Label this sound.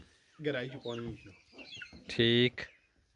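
chicken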